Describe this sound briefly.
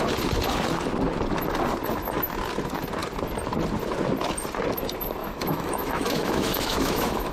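Mountain bike ridden down a trail: a continuous, uneven clatter of knocks and rattles from the bike and its tyres over the ground, over a steady rushing noise.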